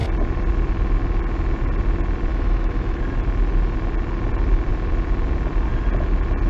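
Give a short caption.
Steady wind rumble on a kayak-mounted camera's microphone, heavy in the lows, with no distinct events.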